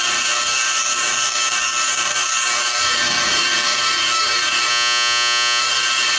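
BaByliss Boost+ cordless hair trimmer running steadily at full speed, a continuous high buzzing hum from its motor and blade, measured at about 82 decibels.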